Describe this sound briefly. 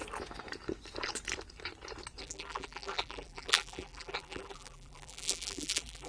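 Close-miked eating sounds: biting into pizza and chewing it, with many small crunchy crackles from the crust.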